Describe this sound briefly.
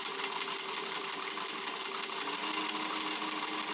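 Singer 15C straight-stitch sewing machine running at a steady fast pace, stitching a hem in thin fabric.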